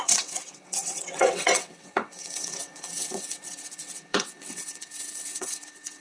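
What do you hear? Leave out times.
Small metal pistol parts being handled and set down by gloved hands on a paper-covered wooden bench.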